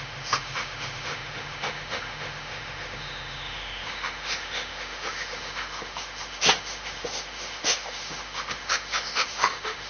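A dog panting, with scattered short clicks and snuffly noises at irregular intervals; the loudest comes about six and a half seconds in.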